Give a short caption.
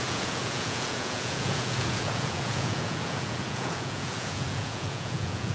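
Breaking surf and rough water, with wind buffeting the microphone.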